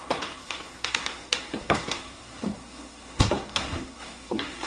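A house front door being opened and shut by hand, with a run of clicks and knocks from the lever handle and latch and one heavy thump about three and a half seconds in.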